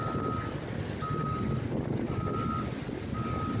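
A construction machine's reversing alarm beeping: four steady, even beeps about a second apart, over a low rumble.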